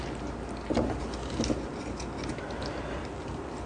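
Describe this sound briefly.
Close-miked eating of spicy stir-fried noodles and kimchi.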